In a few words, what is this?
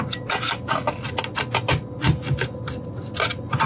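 screwdriver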